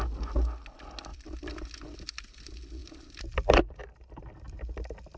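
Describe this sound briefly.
Underwater noise heard through a camera in a waterproof housing: a heavy low rumble with irregular swells of muffled sloshing and bubbling water, and a few sharp knocks.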